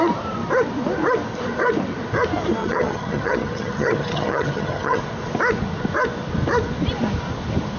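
German Shepherd Dog barking steadily at a motionless helper holding a bite sleeve, about two barks a second: the guarding bark (bark and hold) of a protection-sport routine. The barking stops about seven seconds in.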